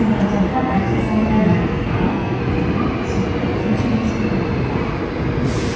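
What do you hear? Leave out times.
Seoul Subway Line 7 electric train pulling into an underground station behind platform screen doors, a steady rumble of wheels and running gear as it slows.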